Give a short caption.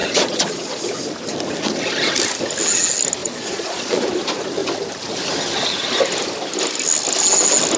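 Choppy water slapping against a small boat's hull, with wind on the microphone, while a fish is fought on a spinning rod.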